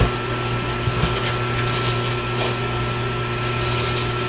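Steady electrical mains hum and room tone, with a few faint handling knocks right at the start.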